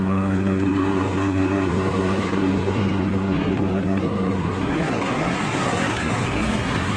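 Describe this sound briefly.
Steady drone of the jump plane's propeller engines heard inside the cabin.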